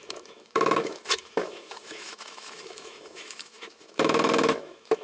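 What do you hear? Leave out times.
Silicone spatula stirring and scraping thick soap batter in plastic measuring cups, with scattered light clicks and several louder knocks as cups and utensils are set down or tapped on a stainless steel counter. A faint steady hum runs underneath.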